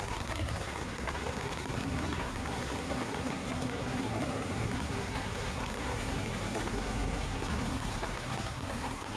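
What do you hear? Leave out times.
Steady rain falling on an umbrella held over the phone, with many single drops ticking close by.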